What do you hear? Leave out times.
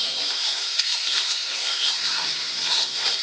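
Angle grinder with a Graff Speedcutter chain-toothed wood-carving disc running and cutting into wood.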